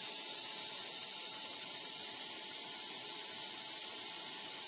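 Small jet turbine engine on a modified Ford 8N tractor running at steady speed: a loud, even rushing hiss with a high, steady whine and no piston-engine beat.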